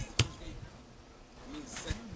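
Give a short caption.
A soccer ball kicked hard.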